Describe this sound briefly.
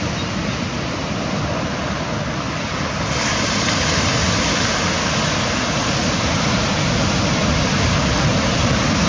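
Sea waves breaking and washing up a pebble beach, a steady rush of surf with wind buffeting the microphone.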